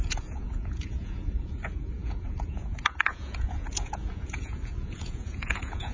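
A baby macaque biting and chewing longan fruit: scattered crisp clicks and crackles of the shells and flesh, a cluster of them about three seconds in, over a steady low rumble.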